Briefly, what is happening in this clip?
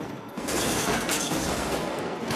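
Heavy automatic rifle fire in long, overlapping bursts from several guns, with short lulls a few times.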